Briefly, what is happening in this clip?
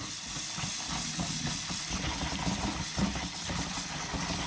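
Kitchen tap water running into a plastic strainer full of whitebait over a stainless steel sink, with splashing as a hand stirs the fish through the stream.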